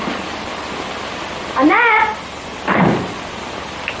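A cat meowing twice: a call that rises and falls about two seconds in, then a shorter call that falls in pitch.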